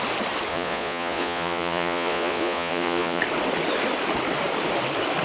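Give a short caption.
Creek water running, a steady rush without a break.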